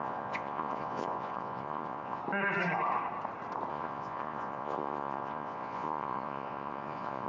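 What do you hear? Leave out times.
Tennis balls struck by rackets and bouncing on a hard court during doubles rallies: sharp pops in clusters.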